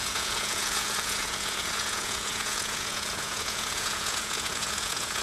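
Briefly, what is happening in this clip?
Okonomiyaki sizzling on a hot iron griddle plate: a steady frying hiss with a faint low hum underneath.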